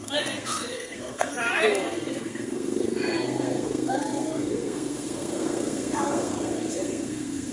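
Scattered voices of people talking and calling out, with a steady engine hum of a motor vehicle coming in about two seconds in and holding to the end.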